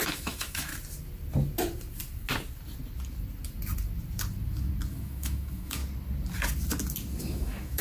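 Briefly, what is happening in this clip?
Irregular light clicks and taps from hands handling heat tape and sublimation paper: tape pulled from a dispenser, torn off and pressed down onto the paper over a mouse pad.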